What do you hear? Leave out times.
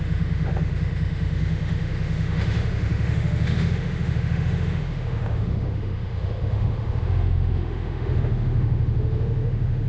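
Engine of an earth-moving machine running steadily as it pushes dirt.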